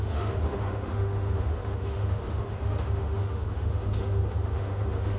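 Shower water running steadily into a bathtub in a steady hiss.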